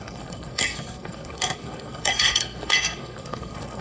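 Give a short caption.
Metal tongs clinking and scraping against a stainless steel pan as cooked chicken pieces are dropped in and stirred through vegetables, with the pan sauce simmering steadily underneath. The clinks come irregularly, about a dozen in all.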